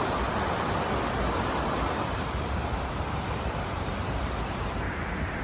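Steady rushing of a fast, shallow mountain river over a gravel bed.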